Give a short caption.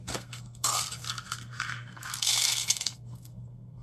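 Whole dried corn kernels poured through a plastic funnel into a cotton flannel channel, rattling in several short spurts, with fabric being handled in between.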